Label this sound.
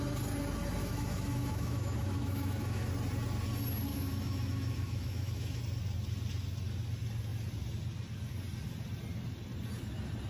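freight train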